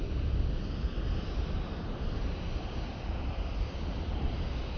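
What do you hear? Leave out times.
Jet aircraft engine noise: a deep, steady rumble with a hissing upper band that slowly shifts in pitch, starting abruptly.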